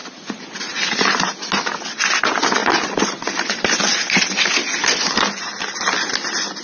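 Paper instruction leaflet rustling and crinkling as it is unfolded and its pages flipped, a quick, irregular run of crackles and light taps that thins out near the end.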